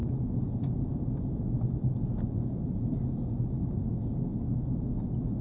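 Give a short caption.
Steady airliner cabin noise on the approach: a low, even rumble of jet engines and airflow inside the cabin.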